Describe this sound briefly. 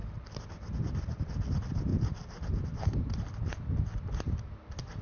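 A small piece of emery rubbed back and forth in rapid short strokes on the exposed steel of a model railway rail, cleaning it to bare metal so it will take solder.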